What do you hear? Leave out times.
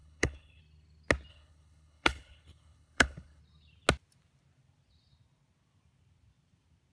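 Hatchet striking the top of a sharpened wooden stick, driving it into the ground as a stake: four quick light taps.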